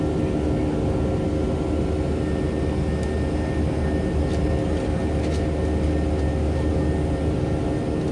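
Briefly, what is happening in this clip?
Airliner cabin noise in the climb after takeoff: a steady, loud rumble of engines and rushing air, with several steady humming tones running through it.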